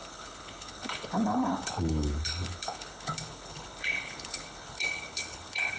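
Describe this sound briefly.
Chopsticks clicking against a ceramic bowl and a frying pan while stirring, in irregular taps.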